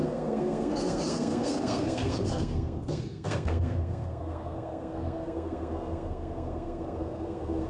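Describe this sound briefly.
DEVE hydraulic elevator.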